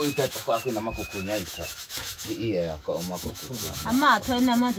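People's voices talking in short, rising and falling phrases, over a scratchy rubbing noise.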